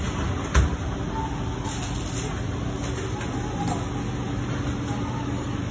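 Kawasaki-Nippon Sharyo C751B metro train's sliding doors shutting with a thump about half a second in, then the train pulling away with a steady hum, heard inside the carriage.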